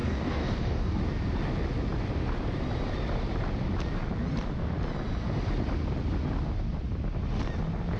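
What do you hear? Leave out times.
Kawasaki jet ski running at speed, with heavy wind buffeting the microphone and water rushing along the hull.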